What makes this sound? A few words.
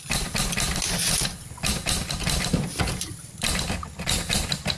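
dry grass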